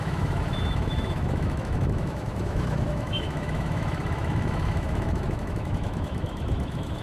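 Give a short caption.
Busy city street traffic heard from a moving vehicle: a steady rumble of engines and road noise, with a few brief horn toots now and then.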